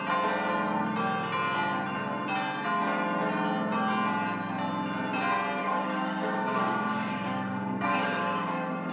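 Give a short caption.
The eight church bells of a bell gate, ranging from 220 kg to 2800 kg, ringing together in a continuous peal. Bells of many different pitches strike in quick succession and overlap, with no pause.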